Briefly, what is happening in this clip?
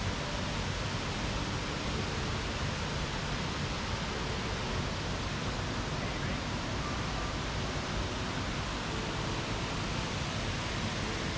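Steady rushing roar of Burney Falls, a large waterfall pouring into its pool, an even wash of noise with no breaks.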